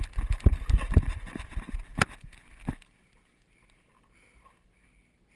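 A person's running footsteps on the forest floor, heard through a body-worn camera, as heavy irregular thuds with gear knocking and one sharp knock a little past two seconds in. The running stops suddenly about three seconds in and it goes quiet.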